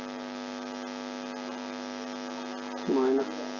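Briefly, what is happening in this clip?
Steady electrical hum with a stack of even overtones, picked up on the recording.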